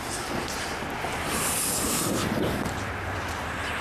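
Outdoor street noise: a steady hiss that swells for about a second near the middle, with a few light clicks.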